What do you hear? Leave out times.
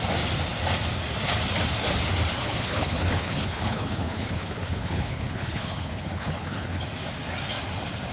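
Steel wheels of a double-stack container freight train's well cars rolling past on the rails: a steady heavy rumble with occasional clicks.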